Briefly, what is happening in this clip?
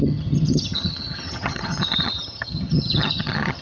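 Small birds chirping and singing throughout.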